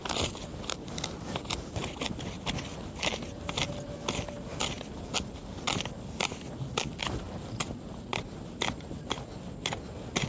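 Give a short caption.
Plant stems snapping and tearing by hand.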